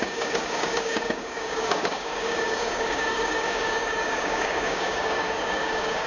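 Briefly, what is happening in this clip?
New York City Subway train running past on steel rails: a steady rumble with a held squeal from the wheels.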